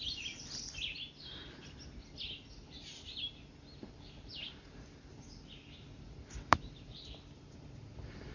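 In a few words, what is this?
birds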